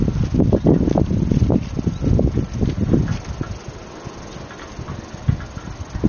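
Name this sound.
insect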